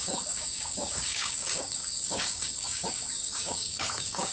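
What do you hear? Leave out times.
Chickens clucking now and then over a steady high-pitched background drone, with scattered sharp clicks and knocks.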